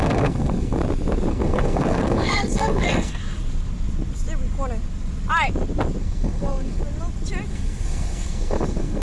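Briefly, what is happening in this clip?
Steady, loud low rumble inside a car, with wind buffeting the microphone and faint voices now and then.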